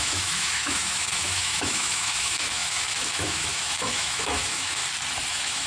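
Ivy gourd (kovakkai) pieces sautéing in oil in a kadai, a steady sizzle, while a spatula stirs them and scrapes and taps against the pan several times. The gourd is being fried dry in oil, without water, until it shrivels.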